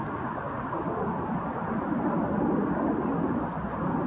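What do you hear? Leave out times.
Outdoor ambient noise.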